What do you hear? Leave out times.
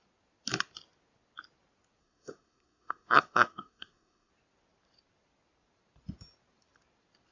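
Scattered clicks, taps and cracks of a hammer working loose a nailed wooden batten on a roof covered with roofing felt.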